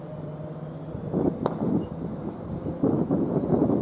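Wind buffeting an outdoor microphone in irregular gusts from about a second in, loudest near the end, over a steady low hum. There is one sharp click partway through.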